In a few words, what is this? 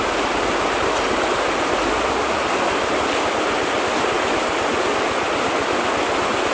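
stream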